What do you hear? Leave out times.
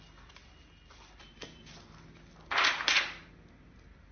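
A heavy wallpaper sample page being turned in a sample book.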